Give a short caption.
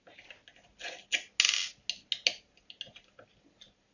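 Small steel bolts being unscrewed with a T-handle Allen key from a motorcycle rear fender and set down one by one on a tabletop: scattered light clicks and taps of metal on metal and on the table.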